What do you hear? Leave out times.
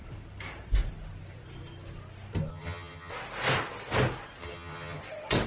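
Household handling noises: about five short dull knocks and thumps.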